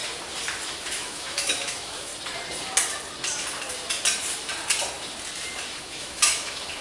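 Irregular sharp clicks and knocks, about ten of them, like small hard objects tapping or clinking, over a low room murmur; the loudest comes about six and a half seconds in.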